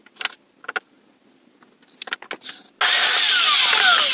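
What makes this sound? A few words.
mitre saw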